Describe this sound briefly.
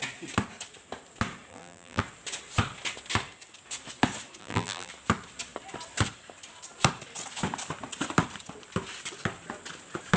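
Basketball bounces and sneaker footsteps on a concrete court.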